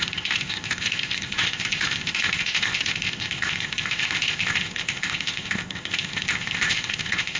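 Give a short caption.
Fast, continuous typing on a 60% mechanical keyboard with Cherry switches in an aluminum case: a dense, even stream of crisp, clean keystrokes.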